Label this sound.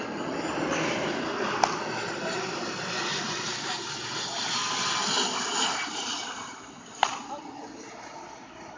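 aircraft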